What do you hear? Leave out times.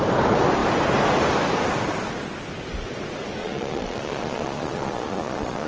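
Ocean surf breaking on a sandy beach.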